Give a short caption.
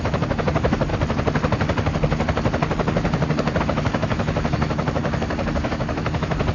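Helicopter rotor noise heard from aboard the aircraft: a fast, even beat of blade passes over a steady low drone.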